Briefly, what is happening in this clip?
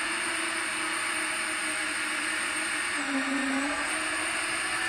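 FPV quadcopter's brushless motors and propellers whining, recorded by the onboard camera, the pitch rising and falling again and again as the throttle changes.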